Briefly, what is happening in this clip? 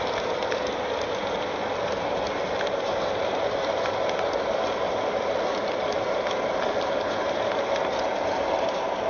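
Model train passenger cars rolling past on three-rail O gauge track.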